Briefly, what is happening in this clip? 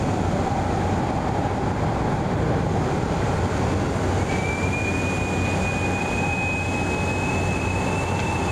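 Cabin noise of an MTR Adtranz-CAF electric multiple unit running at speed: a steady rumble of wheels on rail.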